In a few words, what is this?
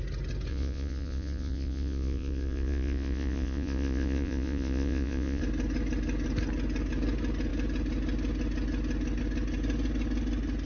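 truck engine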